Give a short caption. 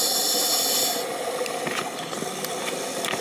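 Scuba diver breathing through a regulator, heard underwater.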